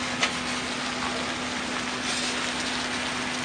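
Diesel engine of a container tractor-trailer running at low speed while it manoeuvres to back onto a weighbridge: a steady hum over even mechanical noise, with a short hiss about two and a half seconds in.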